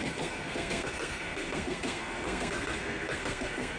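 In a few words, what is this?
passenger train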